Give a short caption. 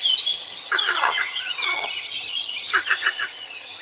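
A chorus of wild animal calls, many overlapping: rapid chattering trains of pulses that fall in pitch, repeated over and over. A faint steady hum lies underneath.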